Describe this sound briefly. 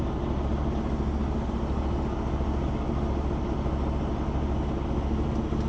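Semi tractor's diesel engine running steadily at low speed, pulling a trailer that drags a burnt-out motorhome chassis along the ground.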